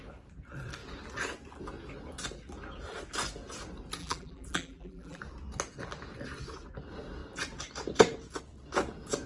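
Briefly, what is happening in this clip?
Eating Dungeness crab: irregular small clicks and crackles of crab shell being cracked and picked apart, with chewing.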